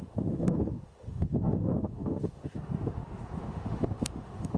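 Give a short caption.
Wind buffeting the microphone in irregular gusts, with Penn-Marydel foxhounds faintly giving tongue in the distance as the pack runs.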